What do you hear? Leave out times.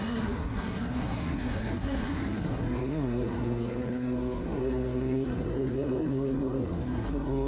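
Husqvarna 300 two-stroke enduro motorcycle engine running hard at a steady high pitch.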